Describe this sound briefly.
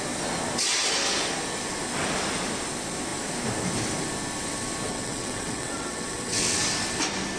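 Foundry shop-floor machinery running.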